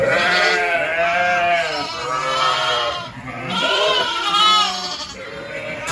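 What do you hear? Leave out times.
A barn full of sheep and lambs bleating, with calls overlapping one after another without a break.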